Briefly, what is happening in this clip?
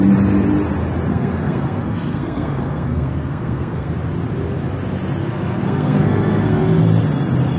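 City street traffic: a steady wash of car engines and tyre noise.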